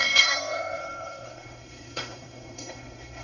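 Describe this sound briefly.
Metal parts and tools clinking and knocking while an electric scooter's handlebar is taken apart: a few sharp knocks.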